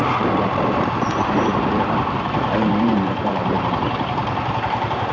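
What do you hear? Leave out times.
A motorcycle engine running while riding.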